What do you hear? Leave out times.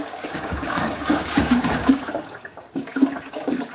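Liquid pouring from a plastic jug into a plastic bucket.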